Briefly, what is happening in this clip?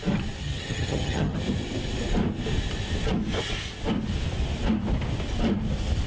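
LMS Stanier Black Five 4-6-0 steam locomotive 45305 hissing steadily with steam venting at its cylinders.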